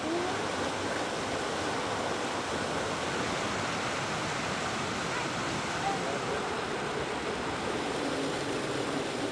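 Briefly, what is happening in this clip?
Waterfall pouring into a rocky gorge.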